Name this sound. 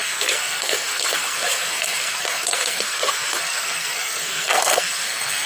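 clicks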